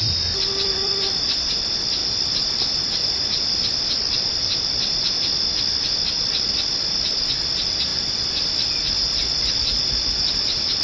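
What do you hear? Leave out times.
Chorus of crickets and other insects: a steady high-pitched drone.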